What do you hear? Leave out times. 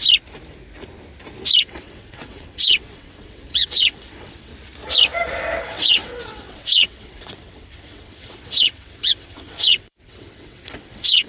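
Milk squirting from a cow's teats into a metal pail of frothy milk during hand milking.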